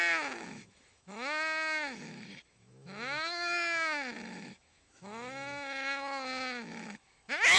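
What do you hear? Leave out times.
Domestic cats yowling at each other in a fight: about five long, drawn-out yowls that rise and fall in pitch.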